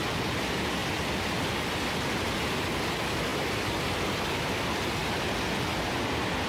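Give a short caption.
Waterfall up close: many thin streams of water pouring over a mossy rock ledge and splashing below, a loud, steady rushing hiss.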